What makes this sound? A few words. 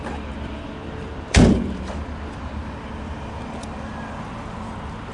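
car door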